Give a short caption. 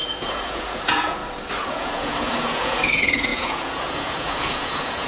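Belt-driven metal lathe running while steel pins are turned, a steady mechanical running noise with sharp metallic clinks and three short squeals of metal on metal.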